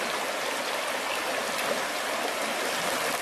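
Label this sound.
stream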